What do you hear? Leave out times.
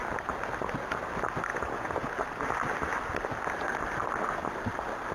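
Horses walking, hooves clopping in irregular steps on the lane and grass verge.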